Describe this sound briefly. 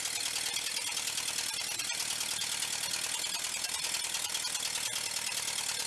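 Gasoline engine of a vintage engine-driven air compressor running loud and steady just after starting.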